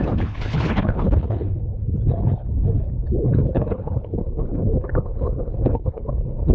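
Seawater splashing over the camera, which goes under the surface about half a second in; the sound then turns to a muffled underwater rumble with bubbling and knocks.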